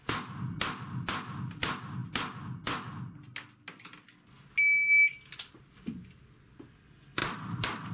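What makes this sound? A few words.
gunshots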